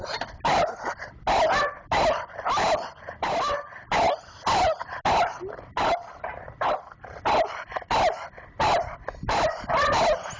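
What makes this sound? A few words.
dog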